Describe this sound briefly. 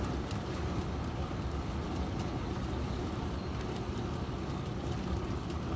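Steady engine and road noise from inside a delivery vehicle's cab while driving.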